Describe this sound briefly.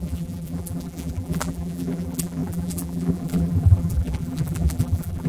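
Wood fire burning in a fireplace: many irregular sharp crackles and pops from the burning logs over a steady low rush of the flames.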